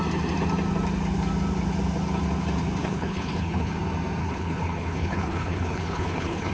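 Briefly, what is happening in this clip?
Shantui crawler bulldozer's diesel engine running under load as it pushes a pile of soil.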